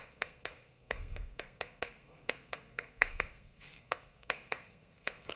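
Chalk writing on a chalkboard: a string of sharp, irregular taps and short scratches as the chalk strikes the board and lifts off between strokes.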